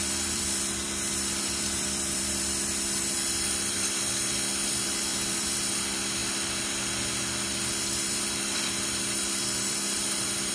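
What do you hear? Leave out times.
Pressure washer running steadily, its motor and pump humming under the hiss of the high-pressure water jet spraying onto concrete.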